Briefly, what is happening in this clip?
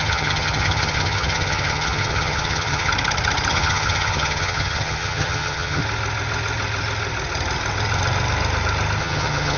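Diesel engine of a 480 tractor running under load as it pushes loose soil with a front dozer blade.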